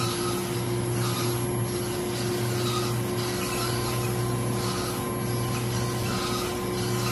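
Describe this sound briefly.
Universal tensile testing machine running steadily while its crosshead pulls a polyurea test strip during a tensile and elongation test. A constant motor-and-drive hum runs with an uneven rubbing, scraping noise over it.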